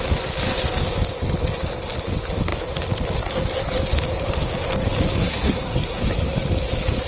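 Mountain bike rolling over a gravel and dirt trail: a steady rumble of knobby tyres on loose ground with the bike rattling, wind buffeting the microphone, and a few sharp clicks.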